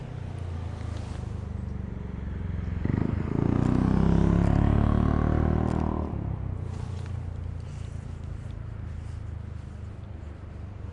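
Road traffic running steadily, with one motor vehicle passing close by from about three to six seconds in, rising to the loudest sound and then fading away.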